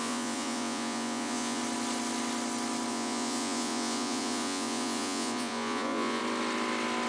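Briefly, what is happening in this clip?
Airbrush gun of a portable oxygen infusion system running, with a steady motor hum under an airy spray hiss as it mists oxygen activator onto the skin.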